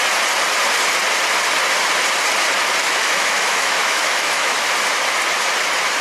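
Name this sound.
rain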